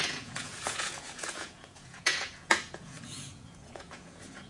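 Light clicks and taps of small plastic parts being pushed and twisted off a foam RC airplane and set down on a table, over faint handling rustle, with two sharper clicks about halfway through.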